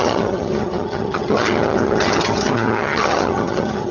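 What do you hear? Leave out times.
Powered log splitter running with a steady motor hum while log sections are pushed through its blade, with bursts of cracking and crunching wood as the pieces split, several times.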